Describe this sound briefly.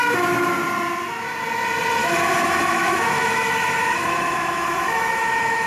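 Emergency vehicle's two-tone siren alternating high and low notes, growing louder as it approaches.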